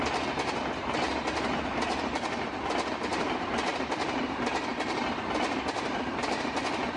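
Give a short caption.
A fast passenger train of Humsafar Express coaches running past. The wheels make a steady loud rush with a rapid, regular clickety-clack over the rail joints.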